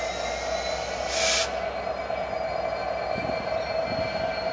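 Norfolk Southern GP33ECO diesel locomotive running light and rolling slowly, with a steady engine drone and a steady whine. A short hiss breaks in about one and a half seconds in.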